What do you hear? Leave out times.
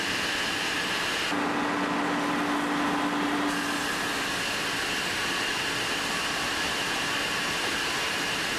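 KMC sawmill machinery, the mechanical chopsaw and the double arbor gangsaw, running in a steady mechanical din. A high saw whine drops out and returns several times.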